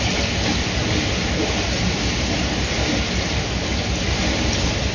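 Steady rushing noise of wind and river water, with a fluttering low rumble of wind buffeting the microphone.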